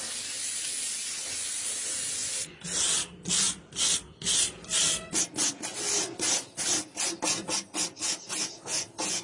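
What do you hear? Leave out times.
A metal tool scraping rust off a heavily rusted revolver frame, in short rough strokes.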